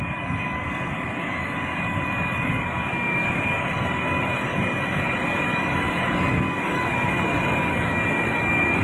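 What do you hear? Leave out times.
Heavy road-construction machinery running.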